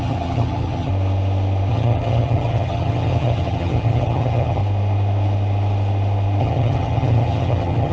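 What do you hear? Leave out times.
A vehicle engine running loud and steady at an even speed, with a constant low hum.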